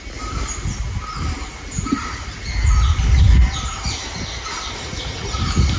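Birds calling outdoors: one short note repeats about every three-quarters of a second among quick falling chirps, over a steady high-pitched whine. Under them runs an uneven low rumble of water being stirred as a man wades through a weed-choked channel, loudest about three and a half seconds in.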